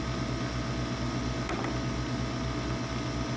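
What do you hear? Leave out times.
Steady fan-like whir with a low hum under it, broken by three short sharp clicks spread across it.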